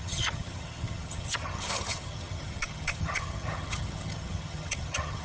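Irregular crackles and taps of footsteps on dry twig-strewn ground, over a low steady rumble.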